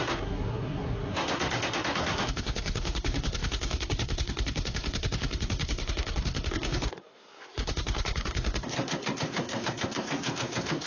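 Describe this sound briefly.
Machine guns firing long automatic bursts, one run of rapid shots after another.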